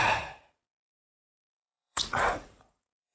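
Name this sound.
breathing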